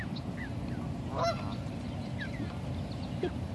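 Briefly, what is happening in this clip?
Canada geese and their goslings calling: many short rising peeps.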